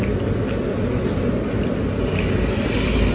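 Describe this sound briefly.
Steady low rumbling background noise, with scattered faint clicks.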